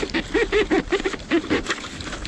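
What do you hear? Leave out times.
Knife cutting clusters of wild oyster mushrooms off a rotting log: a run of irregular small snaps and scrapes as the stems are sliced and the caps handled.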